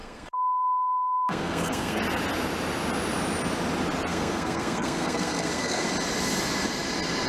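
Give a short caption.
Electric train running through an underground station: loud rumbling of wheels on rails, with the traction motors' whine climbing slowly in pitch as it picks up speed.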